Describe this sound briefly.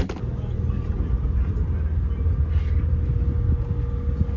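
Steady low hum of a boat's engine running.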